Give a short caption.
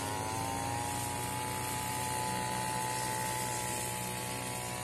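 Backpack brush cutter's 50 cc two-stroke engine running at high revs while it cuts grass.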